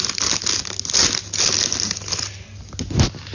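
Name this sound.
snack packet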